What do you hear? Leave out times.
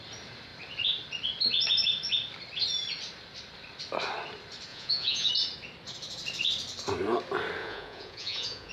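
European goldfinch twittering: bursts of quick, high chirps, several in a row with short pauses between them.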